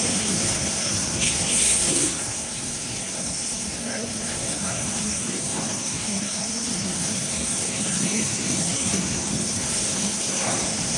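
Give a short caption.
Large-format roll-to-roll UV printer running.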